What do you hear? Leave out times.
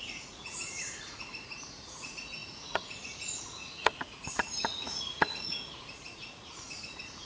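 Many wild birds chirping and trilling in the forest canopy, with a steady, rapidly repeated high note running underneath and scattered faint clicks.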